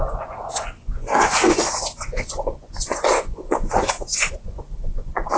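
Close-miked eating sounds of a soft pink cream cake: a run of wet mouth smacks and clicks, with a longer hissing sound about a second in.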